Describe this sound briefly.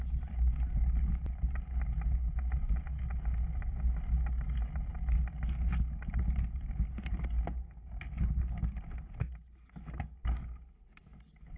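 Mountain bike riding fast over a dirt trail: a steady rumble of wind buffeting the microphone, with the rattle and knocks of the bike and tyres over bumps and roots.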